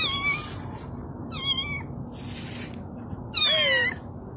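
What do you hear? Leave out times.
A kitten mewing over and over.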